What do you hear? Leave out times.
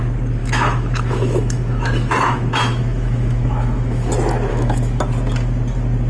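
A wooden spoon stirring and scooping rice in a ceramic bowl, with scattered light knocks and scrapes against the bowl, over a steady low hum.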